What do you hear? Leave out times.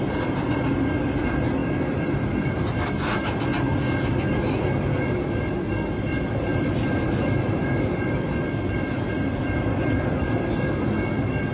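Empty log wagons of a freight train rolling past at steady speed, a continuous rumble of steel wheels on rail with a clickety-clack over the joints. A few thin steady high tones run above the rumble.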